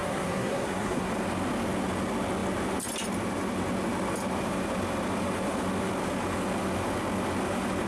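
Steady machinery drone with a low electrical hum. A hex key clinks sharply on the compressor's metal valve fitting about two and a half seconds in, and more faintly a second later.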